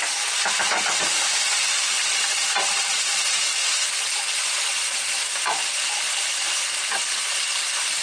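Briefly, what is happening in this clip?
Balsamic-marinated flank steaks and green beans with onions sizzling in two frying pans, a steady hiss. A few short clicks of tongs against the pan come as the beans are stirred.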